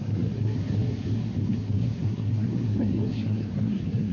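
Steady low rumble of a Trenord TAF electric multiple unit running along the track, heard inside the passenger cabin.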